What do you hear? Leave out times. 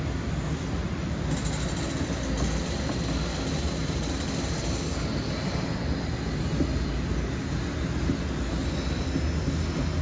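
Gym massage chair running: a steady mechanical whir with a low rumble underneath.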